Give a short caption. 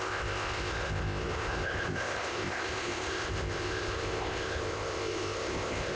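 Cat 907H compact wheel loader's diesel engine running close by, its revs rising and falling several times as the machine drives and works its snowplow.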